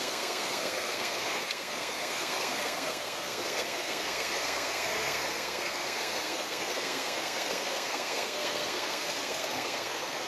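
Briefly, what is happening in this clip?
Floodwater of the Palar river rushing and churning below a bridge, a loud, steady rush of water.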